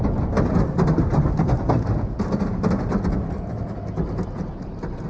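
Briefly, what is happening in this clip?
Low rumble of a vehicle-laden soundscape with many scattered clicks and knocks, thinning out in the later part.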